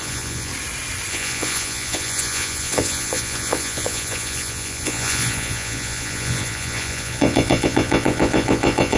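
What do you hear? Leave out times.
Sliced zucchini and yellow squash sizzling in a stainless steel skillet while being stirred, with a few light knocks.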